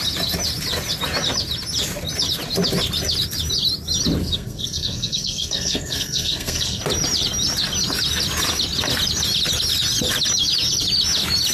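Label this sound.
chicks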